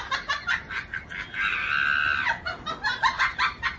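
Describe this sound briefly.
Agitated hens squawking and clucking in rapid short calls.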